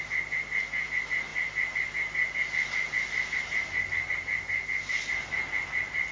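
A calling animal: a high note pulsing steadily about five times a second, without a break.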